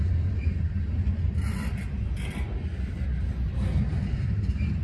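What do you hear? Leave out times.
Long mixed freight train rolling past: a steady low rumble of wheels on the rails.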